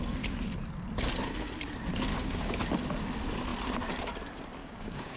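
Mountain bike ridden fast down a dirt trail over jumps: a steady rumble of tyres and air rush with scattered sharp clacks and rattles from the bike, easing off near the end.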